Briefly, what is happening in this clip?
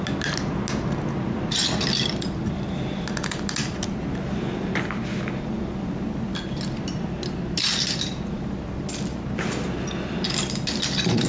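Plastic Lego bricks and plates clicking and clattering as pieces are picked from a loose pile and pressed together. Scattered sharp clicks come in short clusters, with quiet gaps between.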